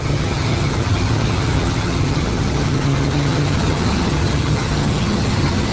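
Pickup truck engine running steadily as the truck wades through deep floodwater, its wheels pushing water that washes and sloshes alongside. The engine hum grows louder about a second in as the truck comes close.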